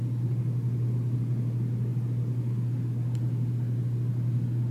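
A steady low electrical or mechanical hum of room tone, broken by a very brief dropout just after the start.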